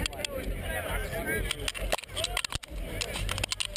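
A handheld camera being jostled and handled: irregular knocks and rubbing right on the microphone, coming thicker in the second half, over a steady low rumble and faint crowd voices.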